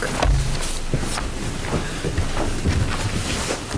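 A few scattered clicks and soft knocks from papers and pens being handled on a meeting table, picked up by a table microphone.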